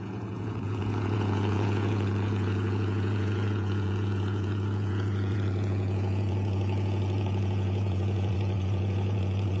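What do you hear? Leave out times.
Chevrolet C8 Corvette's 6.2-litre LT2 V8 firing up with a sharp flare and settling into a steady idle.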